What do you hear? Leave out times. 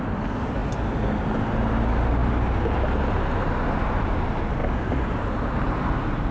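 Steady street traffic and road noise heard while riding a bicycle along a city street, swelling a little as vehicles pass.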